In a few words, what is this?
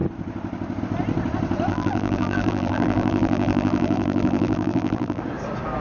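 boat engine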